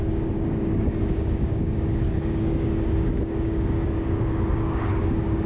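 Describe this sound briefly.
Wind rushing over an action camera mounted on the roof of a minibus that is being carried on a moving car transporter truck, mixed with the truck's steady engine and tyre noise.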